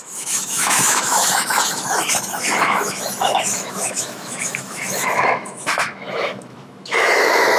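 Felt chalkboard eraser rubbing across a blackboard in repeated swishing strokes, with a louder, longer stroke near the end.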